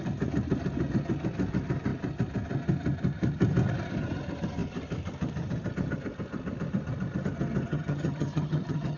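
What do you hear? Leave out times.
Fishing boat's engine running steadily, with a fast, even pulse.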